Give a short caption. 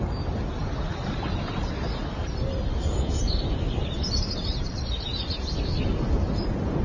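Steady outdoor background noise with scattered high-pitched bird chirps in short bursts, several times through the stretch.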